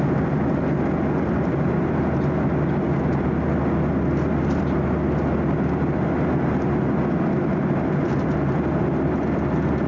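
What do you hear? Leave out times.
Steady cabin noise of a Boeing 737-800 in flight, heard from inside the cabin: an even rumble and rush of its CFM56 turbofan engines and airflow, with no change in level.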